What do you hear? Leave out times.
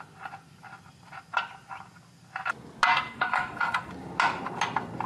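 Metal tools clinking and clicking as a socket on an extension bar works the 17 mm steel sump plug back into the oil pan through the bash plate. The clicks are irregular.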